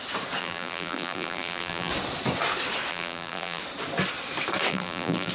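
Irregular small clicks and taps of hands and small dissecting tools handling a bird specimen at a work table, with a sharper cluster of clicks about four and a half seconds in.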